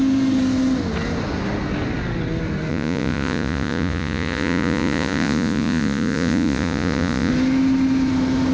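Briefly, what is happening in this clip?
2020 Lynx Boondocker snowmobile's two-stroke engine under heavy throttle in deep powder.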